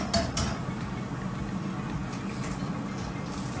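A few sharp clicks of a metal spatula and eggshell against a frying pan in the first half second, then a steady low hum of a running air fryer.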